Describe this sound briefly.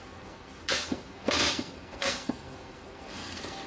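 Sheet-steel case of an antique Optimus 111B camping stove being handled.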